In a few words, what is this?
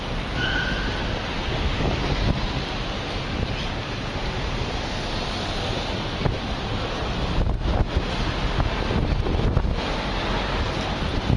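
wind noise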